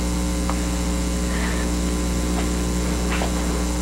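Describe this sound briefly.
Steady electrical mains hum over faint hiss, with a few faint brief soft sounds along the way.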